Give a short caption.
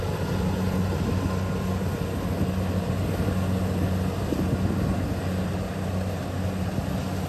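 Kubota DC-70 combine harvester running steadily while cutting and threshing rice: a loud, even machine hum from its diesel engine and threshing gear, with a low drone underneath.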